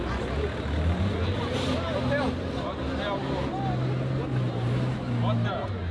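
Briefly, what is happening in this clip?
Off-road 4x4's engine revving under load as it crawls through a sandy trench.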